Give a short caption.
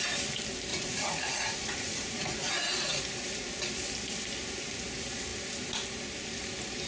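Chopped onions, bell pepper and garlic sizzling in a dark roux as they cook down, while a spoon stirs and scrapes the bottom of an aluminum pot.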